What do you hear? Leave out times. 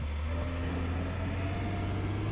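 Hino Ranger FG235TI truck's six-cylinder turbo-diesel pulling away and accelerating.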